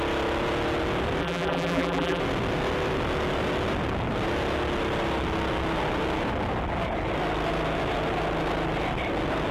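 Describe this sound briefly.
Loud go-kart motor heard from on board the kart, its pitch rising and falling again and again as the kart speeds up on the straights and slows for the corners, over steady road and wind noise.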